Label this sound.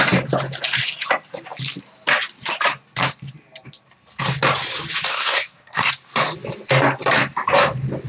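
plastic wrapping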